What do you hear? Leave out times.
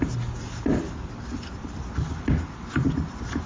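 Bloodwood handle being handled and turned by hand into a tripod pan head.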